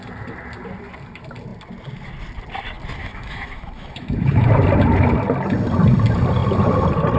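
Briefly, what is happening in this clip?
Scuba diver breathing through a regulator, heard underwater through the camera housing.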